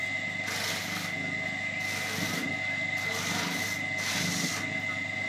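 Electric motor running steadily with a constant high tone, as a maize cob is pressed against a spinning attachment on its shaft, the kernels being stripped off in repeated gritty, rasping surges.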